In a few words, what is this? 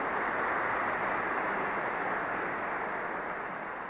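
applause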